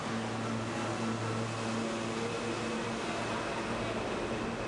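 New York City Subway train starting to pull out of an underground station: a steady hum with a high whine that rises slowly in pitch from about two seconds in as it gathers speed.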